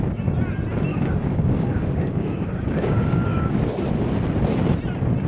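Wind buffeting the microphone in a steady low rush, with faint, distant shouts of players and onlookers across the field over it.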